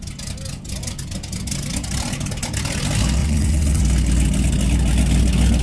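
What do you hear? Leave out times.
Inboard engine of an antique mahogany runabout running at low speed as the boat moves off from the dock.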